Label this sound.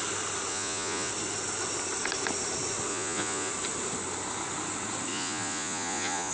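insects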